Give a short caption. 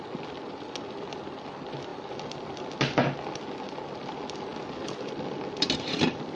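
Water with cubed eggplant boiling in a steel pot, a steady bubbling hiss, as the eggplant is parboiled until soft.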